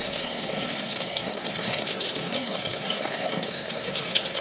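Breaded seafood deep-frying in hot oil in a stovetop fryer basket: a steady sizzle full of fine crackles.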